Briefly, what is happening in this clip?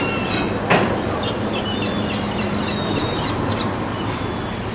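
Harbour ambience.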